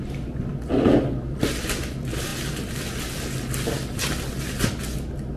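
Close-miked chewing of soft food, with wet, squishy mouth sounds, a brief hum through the mouth about a second in, and a few small clicks. A steady low hum runs underneath.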